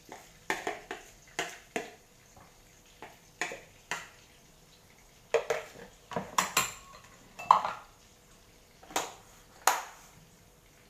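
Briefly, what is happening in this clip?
A kitchen utensil clinking and knocking against a mixing bowl and a wok in an irregular series of sharp taps.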